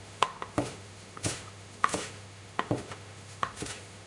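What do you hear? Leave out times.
Chef's knife chopping fresh coriander on a plastic cutting board.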